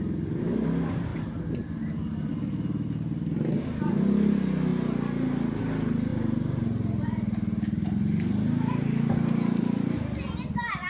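A small vehicle engine, motorcycle-like, running steadily close by with small shifts in pitch, cutting off about ten and a half seconds in. Children's voices follow.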